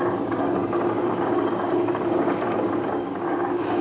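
Hendey engine lathe running in back gear, a steady mechanical hum of motor and gearing. It is set up for thread cutting at 12 threads per inch, with the half nuts engaged on the lead screw.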